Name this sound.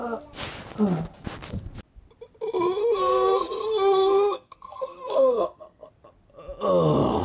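person crying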